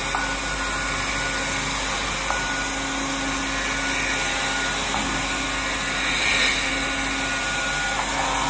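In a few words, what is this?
window-cleaning robot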